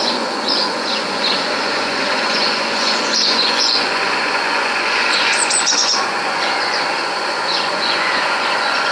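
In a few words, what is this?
bird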